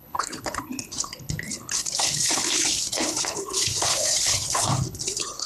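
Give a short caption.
Dry sand-and-cement lumps crumbled by hand into a tub of water.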